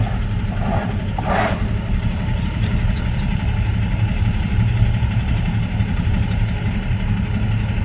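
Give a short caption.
A vehicle engine idling: a steady low rumble, with a few brief higher-pitched sounds now and then.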